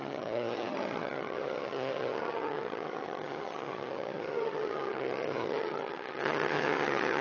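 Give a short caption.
Endurance racing superbike engine running with its pitch gliding up and down as the rider works the throttle.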